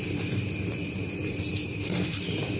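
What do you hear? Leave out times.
Hands crushing and crumbling blocks of dyed gym chalk into powder: soft crumbly crunches with a few sharper crackles, the chalk still not fully dried from dyeing. A steady high-pitched tone runs underneath.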